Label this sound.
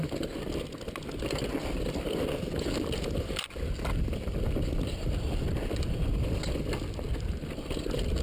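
mountain bike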